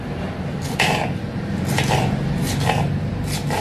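Kitchen knife dicing cucumber on a wooden cutting board: a few separate chops about a second apart, the blade knocking through onto the board.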